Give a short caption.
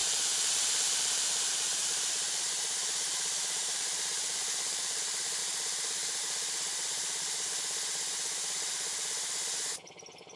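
Vintage belt-driven air compressor running steadily: a cast iron K Series pump turned by a 3/4 HP General Electric motor.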